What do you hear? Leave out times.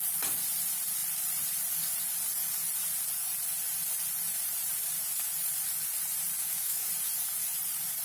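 Diced onion sizzling in hot oil in a frying pan, stirred with a spoon.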